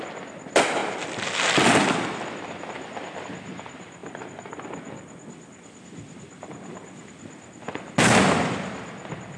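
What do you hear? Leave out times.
Aerial fireworks going off: about seven loud bangs from bursting shells spread over the half-minute, with many smaller crackling pops in between and a longer spell of crackle after one of the bursts.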